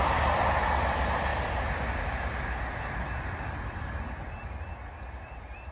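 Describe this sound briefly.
Steam-hauled train, the Peppercorn A2 Pacific 60532 Blue Peter, running past and away.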